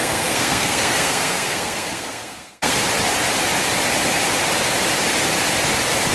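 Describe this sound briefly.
Rushing water from a small weir waterfall and the fast river current below it, a steady loud rush of noise.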